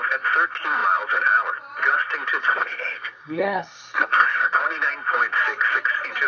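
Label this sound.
weather radio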